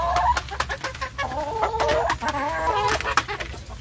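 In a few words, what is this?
chickens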